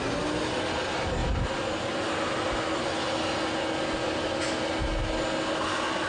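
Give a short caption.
Shop vacuum running, its hose sucking up metal chips left by cutting the valve seats in a cylinder head; a steady rushing noise with a hum.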